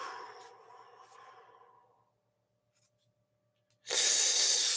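Comic book packaging being handled: a short scraping rustle that fades over about two seconds, then, about four seconds in, a louder rustle lasting about a second and a half.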